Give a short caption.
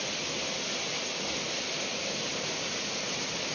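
A waterfall about 20 metres high falling into its pool: a steady, unbroken rush of falling water.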